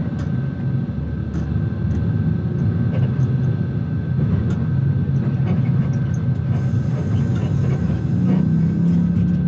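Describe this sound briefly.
Steady low engine and road rumble heard from inside a moving bus in city traffic.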